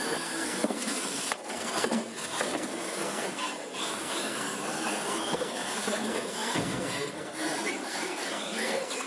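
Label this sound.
RC truck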